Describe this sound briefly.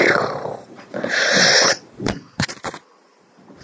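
A toy Nerf blaster being fired.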